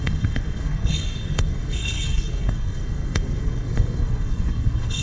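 Steady low rumble of town road traffic with scattered light clicks, and two short high-pitched chirps about one and two seconds in.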